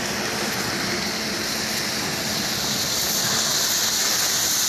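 A motor vehicle driving through standing floodwater on the road, its tyres throwing up a steady hiss of spray over a low engine hum, growing louder as it approaches.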